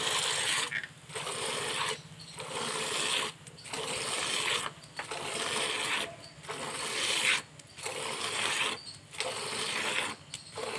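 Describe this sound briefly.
Hand-milking.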